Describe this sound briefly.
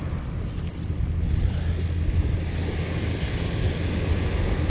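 Wind rumbling on the microphone and surf washing in as a spinning reel is cranked against a hooked fish.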